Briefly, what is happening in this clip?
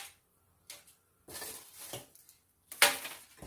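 Irregular knocks and clatter of folding laptop-table parts being handled and set down on a table, with spells of rustling.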